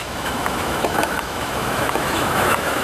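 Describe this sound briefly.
Handheld camera handling noise.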